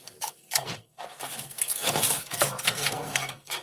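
A metal baking tray being pushed across an oven's gritty floor with a long metal rod, scraping with several clanks and knocks.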